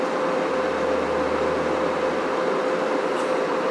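Steady cabin noise of a jet airliner in flight: an even rush of engine and airflow noise with a constant mid-pitched hum running through it.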